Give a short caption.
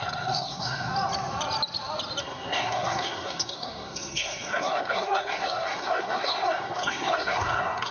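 Live basketball court sound: a ball being dribbled on a hardwood floor while players call out to each other, in a large, empty arena.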